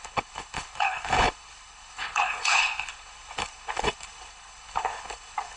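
A 1968 BMW 2002 steel pedal box being handled and tilted on a wooden board: a series of sharp metal knocks and clinks, the loudest a quick cluster of three about two to two and a half seconds in.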